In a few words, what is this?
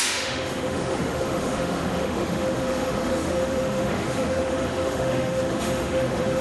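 machinery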